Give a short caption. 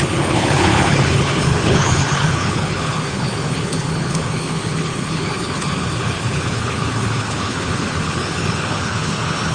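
Steady low rumble of engines in the background, with high whining tones that slide down and back up. There are short sharp clicks of hand tools on the engine parts.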